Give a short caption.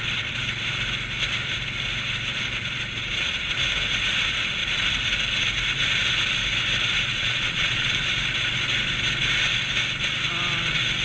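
Indian Scout motorcycle's V-twin engine running steadily at highway cruising speed, with constant wind noise rushing over the microphone.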